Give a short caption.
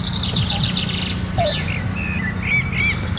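Small birds singing.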